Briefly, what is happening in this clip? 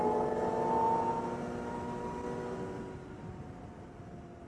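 Can-Am Outlander 850 ATV's V-twin engine pulling away under light throttle.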